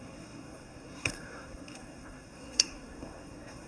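Low steady background hum with two sharp clicks about a second and a half apart, the second one louder.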